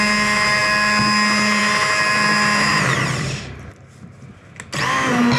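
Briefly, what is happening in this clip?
Electric stick blender running in a pot of leek and potato soup, puréeing it, with a steady high motor whine.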